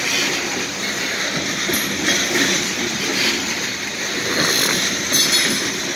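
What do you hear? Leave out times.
Loaded coal hopper cars rolling past on steel rails: a steady rumble and rattle of wheels on track.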